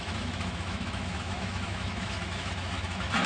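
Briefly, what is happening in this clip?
The 496-cubic-inch big-block Chevrolet V8 of a 1970 Chevelle, with a flat-tappet cam and full exhaust, idles steadily.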